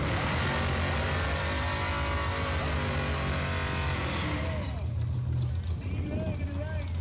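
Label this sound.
car engine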